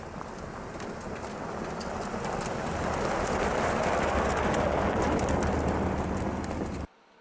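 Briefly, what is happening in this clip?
A vehicle driving by on a road, its tyre and engine noise growing steadily louder as it approaches.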